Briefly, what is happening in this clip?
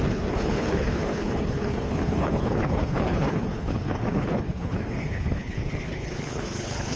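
Racing kart engine running hard through a lap, its pitch rising and falling with speed.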